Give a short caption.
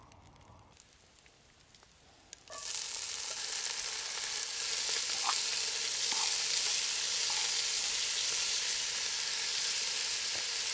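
Bacon frying in duck fat in a cast iron Dutch oven: a faint sizzle with scattered sharp pops and clicks as a wooden spoon stirs.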